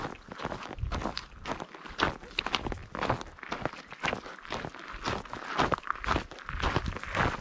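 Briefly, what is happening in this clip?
Hiking boots crunching steadily on a dry, stony dirt trail at walking pace.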